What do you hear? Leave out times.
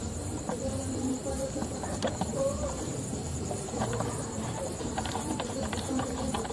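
Crickets chirping in a steady, high chorus, with scattered small clicks and knocks over it.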